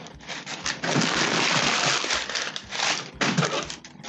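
Crinkly packing material being handled and crumpled by hand: an uneven crackling rustle, loudest from about a half to three seconds in, dying down near the end.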